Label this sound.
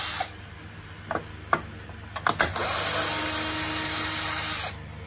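cordless drill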